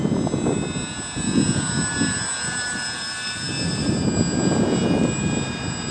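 Electric motor and propeller of a Durafly Tundra RC plane flying overhead: a steady high whine with a slight change in pitch about four seconds in. Irregular low rumbling from wind buffeting the microphone sits under it.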